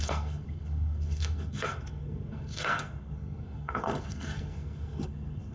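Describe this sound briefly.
Large kitchen knife chopping bell peppers into squares on a wooden chopping board.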